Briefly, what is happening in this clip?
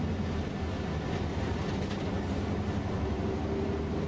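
Mercedes-Benz O407 city bus under way, heard from inside the passenger cabin.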